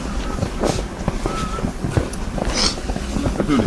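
Footsteps crunching in fresh snow, a few separate crunches with the loudest about three quarters of the way through, along with faint voices of people walking nearby.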